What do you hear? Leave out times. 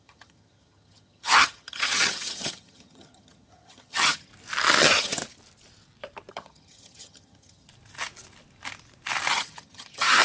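Outer leaf sheaths of a banana trunk being pried apart with a machete and pulled off by hand: the fibrous layers tear and crunch as they come away.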